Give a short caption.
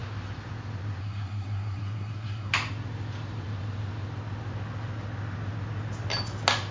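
Lampworking at a bench torch.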